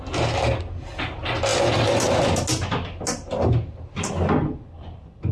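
Metal picture-hanging chain rattling and scraping as it is fed down through a drilled hole in the wall's wooden top plate, in a run of irregular bursts with a few sharp clinks near the middle.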